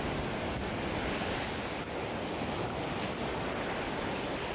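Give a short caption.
Small waves washing up onto a sandy beach and drawing back, a steady surf wash, with wind buffeting the microphone.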